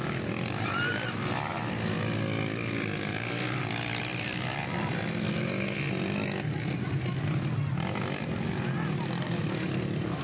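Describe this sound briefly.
Underbone motorcycles racing on a dirt track, their small engines revving up and down as they pass, over a steady din of voices.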